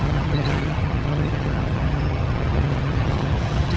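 Hong Kong electric double-decker tram running along its street track, heard from aboard: a steady low rumble of the wheels on the rails with street traffic around it.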